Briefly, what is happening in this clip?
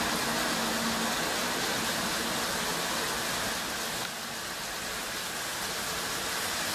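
Steady hiss of trackside snow-melting sprinklers spraying water over the Shinkansen tracks. A Tokaido Shinkansen train runs slowly past.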